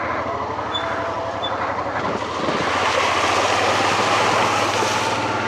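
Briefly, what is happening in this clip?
Honda XL650V Transalp's V-twin engine running at a steady pace on a dirt track, with wind and tyre noise.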